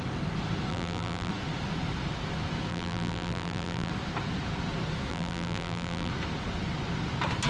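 Pedal-controlled Baileigh bead roller running steadily with a low hum, slowly feeding a 16-gauge aluminum panel through its dies to roll a joggle step around a corner.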